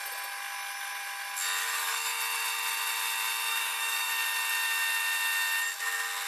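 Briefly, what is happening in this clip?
Milling machine spindle running with a steady whine while a dovetail cutter cuts a dovetail into a metal block.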